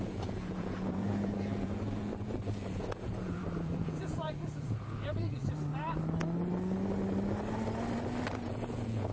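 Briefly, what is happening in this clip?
Honda S2000's inline-four VTEC engine heard from inside the open-top cockpit at track pace, its revs climbing hard and dropping back again and again as the car accelerates out of corners and slows for the next. Wind rushes through the open cabin.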